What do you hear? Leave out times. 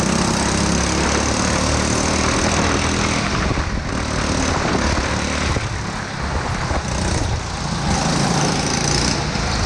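Go-kart's small engine running hard under load, recorded onboard the kart.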